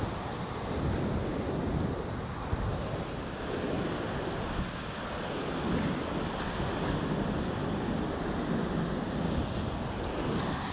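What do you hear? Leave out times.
Glacial meltwater torrent pouring out from under the ice face, a steady rush of water, with wind buffeting the microphone.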